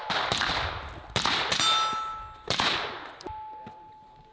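Gunfire on steel targets: about six sharp shots and hits coming in quick pairs, the struck steel clanging and ringing with long high tones. One ring holds on and fades over the last second or so.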